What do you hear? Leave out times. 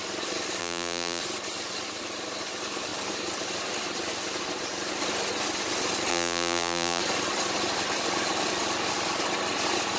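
Compressed air hissing steadily through a gravity-feed spray gun as it sprays clear coat at about 30 psi.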